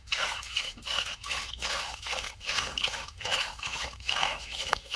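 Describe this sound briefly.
Cow being milked by hand.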